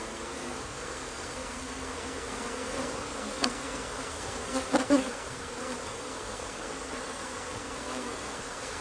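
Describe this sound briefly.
A steady, loud buzzing from a colony of dark European honey bees stirred up by an open hive inspection, which the beekeeper has been finding very aggressive. Now and then come a few sharp knocks and clicks of the hive tool against the wooden frames.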